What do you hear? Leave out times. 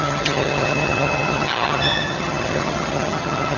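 Steady machine noise in a metalworking shop, with a faint high tone held throughout.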